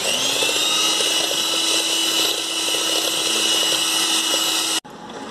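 Electric hand mixer running, its beaters whipping coffee, sugar and hot water into dalgona foam in a bowl. The motor spins up at the start, runs steadily, and is switched off abruptly about five seconds in.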